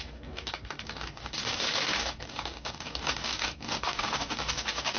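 Plastic ramen seasoning packets crinkling and rustling as they are handled and shaken out over the pan: a dense run of crackles, loudest about two seconds in, that cuts off suddenly.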